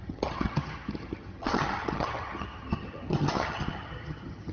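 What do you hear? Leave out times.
Badminton rackets striking a shuttlecock in a rally.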